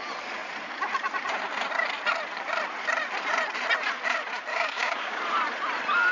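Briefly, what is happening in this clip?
A packed northern gannet breeding colony calling: a dense din of many birds' calls overlapping without a break.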